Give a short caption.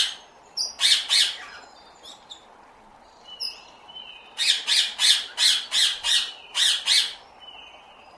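A parrot calling with short, harsh squawks.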